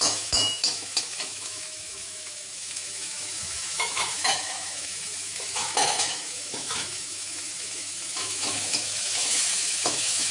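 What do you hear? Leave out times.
Garlic cloves sizzling as they fry in a steel kadai, stirred with a perforated steel skimmer that scrapes and clinks against the pan.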